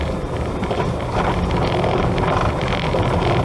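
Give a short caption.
A vehicle driving slowly over a rough dirt road.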